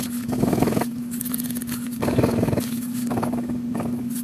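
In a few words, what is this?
lottery ticket scratching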